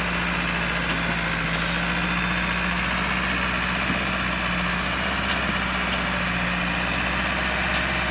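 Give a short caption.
Massey Ferguson 375 tractor's diesel engine running hard while pulling a heavily loaded sugarcane trolley through a field.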